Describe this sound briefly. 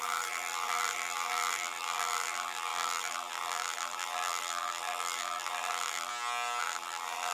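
Corded electric hair clippers buzzing steadily as they run through hair on the head, going back over patches missed in a self-cut.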